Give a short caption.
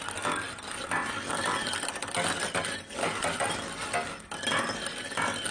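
Dense, irregular clinking and rattling, many small clicks in quick succession.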